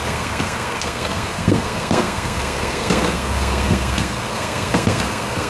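Soft, irregular taps and knocks of fingers pressing and laying Play-Doh ropes on a tabletop while braiding them, over a faint steady low hum.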